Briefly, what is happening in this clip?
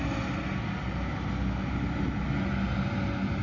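Kobelco SK200 hydraulic excavator's diesel engine running steadily under load as the machine digs and swings buckets of soil.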